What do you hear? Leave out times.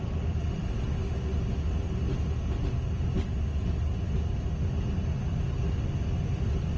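Boeing 737-800 take-off roll heard from the cockpit.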